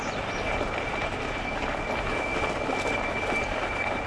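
Folding e-bike rolling down a gravel trail: a steady rumble of tyres on gravel, with a faint, steady high-pitched squeal running through it.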